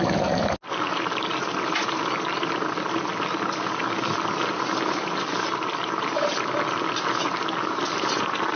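Dhokar dalna curry boiling in a kadai: a steady bubbling with small pops, one sharper pop about one and a half seconds in.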